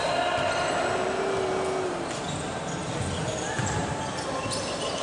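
Indoor volleyball rally: several sharp smacks of the ball being played and footfalls on the court, with players shouting over the hall's background noise.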